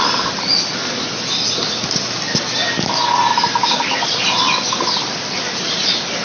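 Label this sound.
bird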